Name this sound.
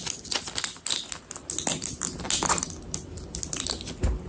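blister pack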